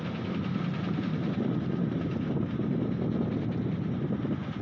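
A car driving along a road: steady engine and road noise with no break.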